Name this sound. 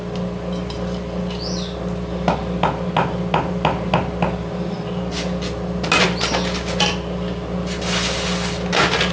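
pliers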